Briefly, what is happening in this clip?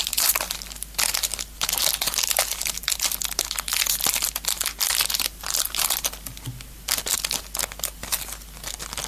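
Foil wrapper of a trading-card booster pack crinkling and tearing as hands work it open, in many short crackly bursts with brief pauses between.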